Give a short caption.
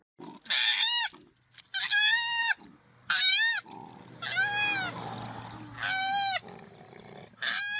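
A string of separate animal calls, among them a rooster crowing.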